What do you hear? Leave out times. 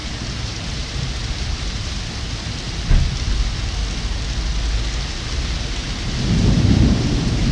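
Heavy downpour pouring steadily onto pavement and parked cars, a dense, even hiss.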